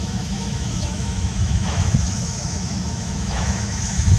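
Steam locomotive working slowly, letting out a rushing chuff of exhaust about every two seconds over a steady low rumble and hiss.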